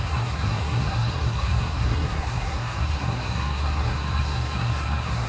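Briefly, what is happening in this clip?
Handheld heat gun running steadily: a constant rush of blown air over a low hum, with a faint high whine. It is heating the glued-down charging flex to soften the adhesive.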